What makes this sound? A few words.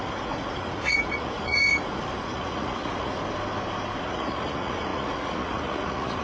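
vehicle engine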